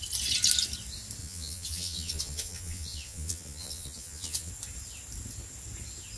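Milk pouring in a steady stream from a carton into a clay pot of liquid, a faint low gurgle, with a few sharp crackles from the wood fire beneath.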